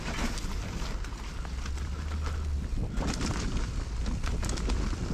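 Mountain bike riding down a steep dirt trail: tyres rolling over the ground and the bike clattering over bumps, with scattered sharp knocks. Heavy wind rumble on the microphone runs under it.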